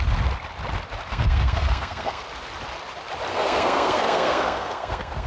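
Small waves breaking and washing up a sandy beach, with one wash swelling and fading about midway through. Wind rumbles on the microphone throughout.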